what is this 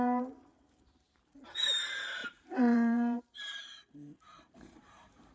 Sound effects > Animals
ANMLHors-Samsung Galaxy Smartphone, CU Donkey, Braying Nicholas Judy TDC
A donkey braying. Recorded at Hanover Pines Christmas Tree Farm.
braying, donkey